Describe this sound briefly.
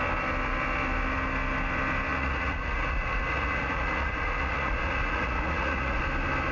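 BMW sport-touring motorcycle's engine running under hard acceleration at high speed, heard from the rider's seat.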